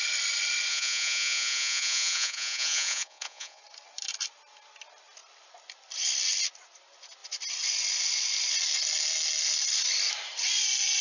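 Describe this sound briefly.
Power drill boring holes through a Corian block, the bit passing through the holes of a metal decking plate. It runs as a whining spin in several goes.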